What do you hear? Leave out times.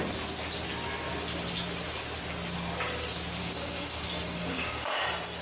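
Stainless steel cooking pot clanking against the gas stove as it is handled and set on the burner: four sharp knocks.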